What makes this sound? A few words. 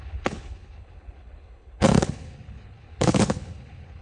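fireworks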